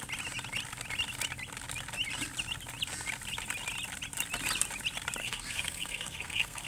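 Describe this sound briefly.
A flock of baby chicks peeping nonstop, many short, high chirps overlapping.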